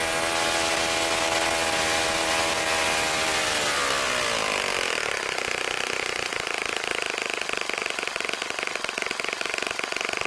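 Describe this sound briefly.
Freshly rebuilt Saito FA-65 single-cylinder four-stroke glow engine running with a 12x6 propeller.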